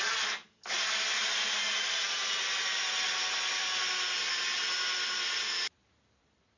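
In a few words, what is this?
cordless drill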